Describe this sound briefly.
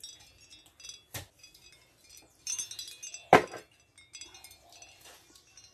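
Hands handling bunches of bananas and a carved wooden bowl: scattered light knocks and rustles.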